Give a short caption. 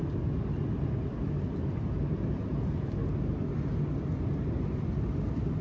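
Steady low rumble of a vehicle in motion, holding an even level throughout.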